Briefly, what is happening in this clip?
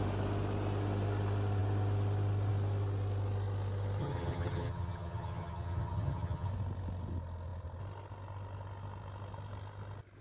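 Massey Ferguson 7250's 50 hp three-cylinder diesel engine running steadily under load as the tractor pulls a 14-disc harrow through dry soil.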